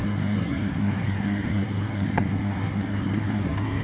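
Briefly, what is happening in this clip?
AgustaWestland AW139 helicopter running on the ground, its twin turbine engines and rotor making a steady low rumble with a rapid, even flutter.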